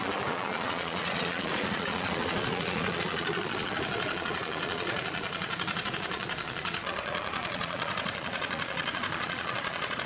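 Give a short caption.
Tractor engine running loud and steady, its firing pulses coming fast and even.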